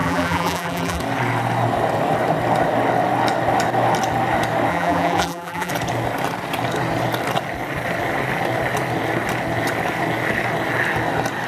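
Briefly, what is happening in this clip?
Hand-held immersion blender running steadily in a stainless steel saucepan, emulsifying melted chocolate, cream and butter into a ganache.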